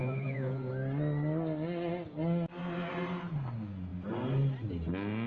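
Race car's engine revving hard on a dirt track, its revs rising and falling repeatedly, with a sharp drop and quick climb again near the end.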